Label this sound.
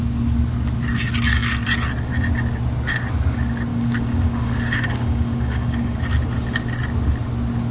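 toy rattle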